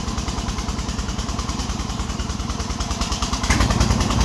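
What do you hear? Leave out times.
Công nông farm tractor-truck's single-cylinder diesel engine running steadily with an even, rapid pulse, pulling a load of bamboo uphill.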